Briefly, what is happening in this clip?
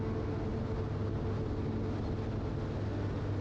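Harley-Davidson V-twin motorcycle cruising at steady highway speed: a constant low engine drone under a continuous rush of wind and road noise.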